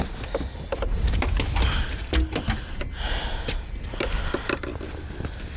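Scattered knocks and clicks on a fiberglass boat deck and cooler as a freshly caught red drum is handled and laid on a measuring board, over a steady low rumble.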